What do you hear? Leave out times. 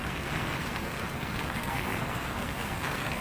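Steady low waterfront rumble of wind and sea, with no distinct events.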